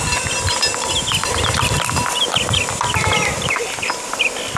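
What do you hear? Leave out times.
Goats bleating.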